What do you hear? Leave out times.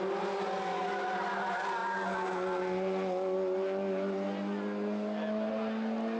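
Engine of a race-prepared hatchback hill-climb car revving hard as it accelerates up the course, its pitch climbing through each gear and dropping at the shifts and at lifts for the bends.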